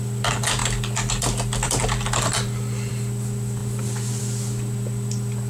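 Typing on a computer keyboard, a quick run of key clicks lasting about two seconds and stopping, over a steady low hum.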